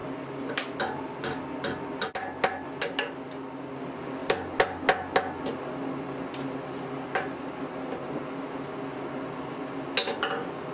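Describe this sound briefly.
Hand hammer striking a hot 3/8-inch square iron bar on the anvil as it is bent into a ring.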